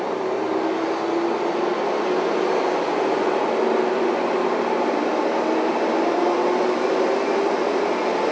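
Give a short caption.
Kanto Railway Kiha 5000 series diesel railcar pulling away and gathering speed: the engine note climbs in two long rising sweeps over the running noise.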